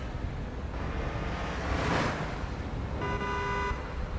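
Urban harbor ambience: a steady low rumble of distant traffic and machinery, a vehicle passing about one and a half seconds in, and two short horn toots, one at the very start and one about two and a half seconds in.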